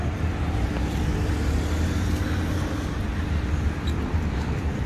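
Steady road traffic noise on a wide city street: a continuous low rumble of cars, with a faint steady hum over the first few seconds.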